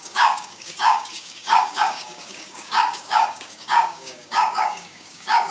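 Pug puppies yapping as they play-fight: about a dozen short, high barks, some in quick pairs, roughly two a second.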